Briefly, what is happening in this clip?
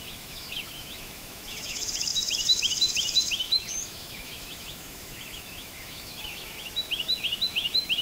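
Wild songbirds singing.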